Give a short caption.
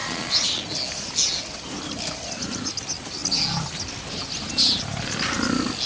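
African buffalo herd on the move, giving scattered low grunts, with short bird calls over them.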